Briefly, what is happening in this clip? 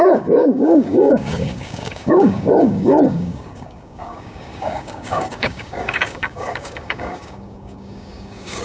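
Great Pyrenees dogs barking: a quick run of about five loud barks.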